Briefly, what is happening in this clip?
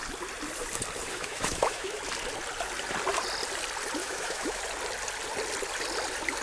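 Shallow stream running over a riffle: a steady rush and trickle of water.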